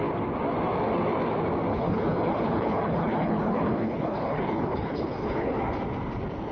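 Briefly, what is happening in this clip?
Formation of KAI T-50 jet trainers, each with a single General Electric F404 turbofan, passing overhead.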